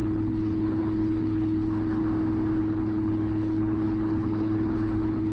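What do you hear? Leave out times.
Ranger2400 RC plane's battery-powered electric motor and propeller in cruising flight, heard from the plane's onboard camera.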